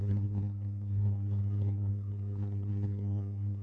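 A steady low electrical hum with a stack of overtones, the constant background noise of the recording setup, with no speech over it.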